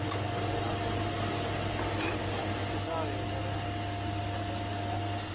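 A steady low machine hum that stops near the end, with a few light metal clinks as a motorcycle crankshaft and connecting rod are handled on a V-block stand.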